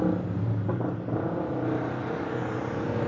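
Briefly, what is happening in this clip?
Motor vehicle engine running, its sound swelling and fading rather than holding steady.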